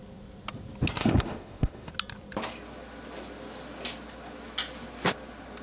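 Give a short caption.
Room tone in a small room, broken by scattered sharp clicks and knocks.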